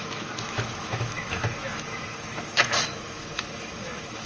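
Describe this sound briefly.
Plastic cling film crinkling and rustling as it is pulled and pressed around a sandwich, in a string of short, sharp crackles.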